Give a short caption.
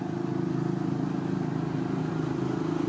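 A motor vehicle engine running steadily nearby.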